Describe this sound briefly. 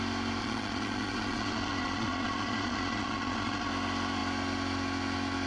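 Snorkelled ATV's engine idling steadily with the machine standing still.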